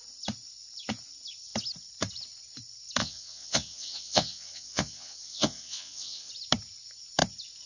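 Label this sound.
chopping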